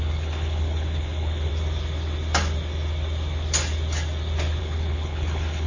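A metal spatula clinking against the rim of a wok of simmering soup while stirring: four sharp clinks in the second half, the loudest about three and a half seconds in, over a steady low hum.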